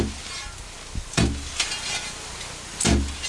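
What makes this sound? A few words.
digging tool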